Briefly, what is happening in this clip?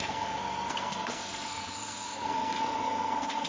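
LAM 50CA automatic thermal laminator running. A few clicks come first.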